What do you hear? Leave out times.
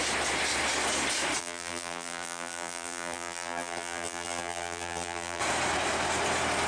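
Airbus A320-214's twin CFM56 turbofan engines at takeoff thrust.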